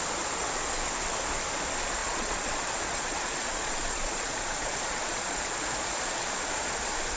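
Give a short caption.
A steady, high-pitched chorus of insects over the rushing of a shallow, rocky mountain creek.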